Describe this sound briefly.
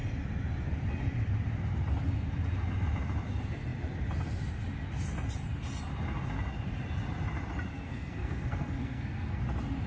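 Intermodal freight train cars rolling past at speed: a steady, loud rumble of steel wheels on rail.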